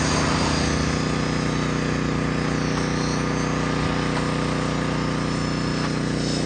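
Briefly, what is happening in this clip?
Align T-Rex 450 XL CDE electric RC helicopter in flight: the steady hum of the spinning rotor blades under the high whine of its electric motor and gears. The whine rises and falls a little in pitch as it manoeuvres.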